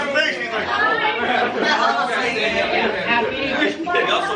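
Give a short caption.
Several people talking over one another, with some laughter.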